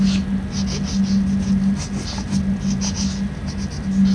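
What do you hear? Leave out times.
Colouring pencil scratching on paper in quick back-and-forth shading strokes.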